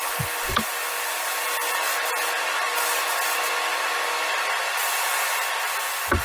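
Steady hiss of moving air with a faint even hum, from the spray-painting area, broken by two short clicks about a second in and near the end.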